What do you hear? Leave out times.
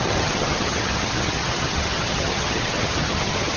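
Homemade jet engine running on its test stand with the afterburner lit: a loud, steady rushing noise with a high turbine whine on top.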